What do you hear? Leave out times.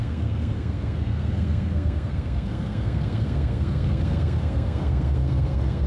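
Speedboat outboard engines running steadily under way, a low drone over a hiss of rushing water and wind.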